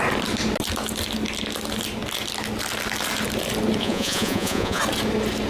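Packaging being handled and crinkling, in a run of irregular crackles.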